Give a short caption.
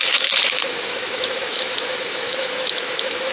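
Underwater audio from a submerged camera against a shell-covered piling: clusters of sharp crackling clicks over a steady faint hum.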